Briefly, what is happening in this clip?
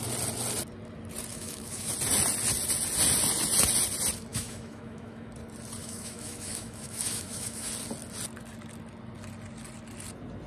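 Thin plastic bag crinkling and rustling as cookie dough is pressed flat inside it.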